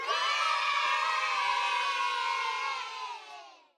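A group of children cheering together in one long cheer, sliding slightly down in pitch and fading out near the end.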